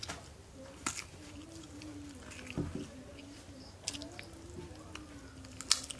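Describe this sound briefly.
An elderly man chewing and biting a mouthful of chicken biryani.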